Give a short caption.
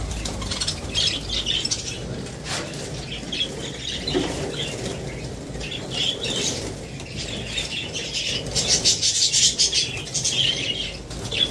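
A cage full of budgerigars chattering and chirping continuously, with wings flapping as the birds are disturbed and caught by hand. A steady low hum sits underneath.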